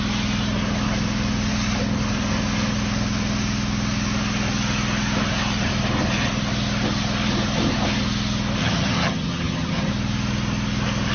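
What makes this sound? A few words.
pressure washer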